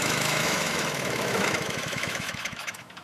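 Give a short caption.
Toro 421 snowblower engine running steadily after a cold start, with the exhaust of a muffler that needs replacing.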